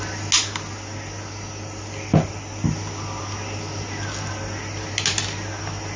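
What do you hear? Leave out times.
Scattered clicks and taps of a small precision screwdriver working the tiny screws in a plastic headphone earcup plate.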